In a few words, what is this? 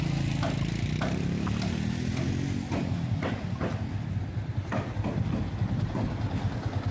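motorcycle engine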